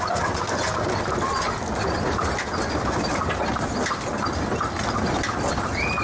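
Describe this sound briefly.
Horse's hooves clip-clopping on a paved road as a horse-drawn buggy rolls along, with the carriage knocking and rattling over the bumps.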